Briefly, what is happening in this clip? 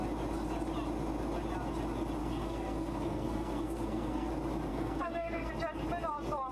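Steady cabin drone of a Boeing 737-800 in flight, its CFM56-7B engine and the rushing airflow heard from a window seat beside the engine.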